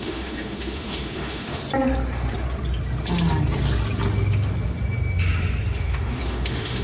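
Water running from a tap and splashing into a sink, steady, growing fuller about one and a half seconds in.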